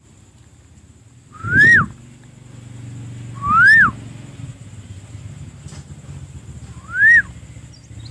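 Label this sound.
human whistle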